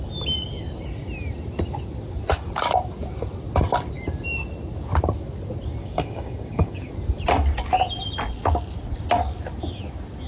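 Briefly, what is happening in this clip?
Hatchet chopping and splitting firewood on a stump: sharp wooden knocks at irregular intervals, several in quick runs, with wind rumbling on the microphone.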